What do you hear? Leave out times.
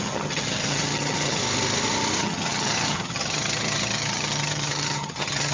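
ATV engine running on a rocky trail, its low note shifting up and down as the throttle changes, with a few brief dips.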